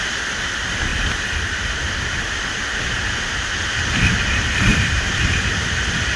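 Wind buffeting the microphone in gusts, strongest about four to five seconds in, over a steady hiss of Baltic surf breaking along the beach.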